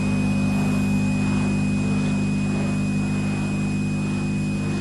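Steady electrical mains hum with a thin, constant high tone and a faint hiss.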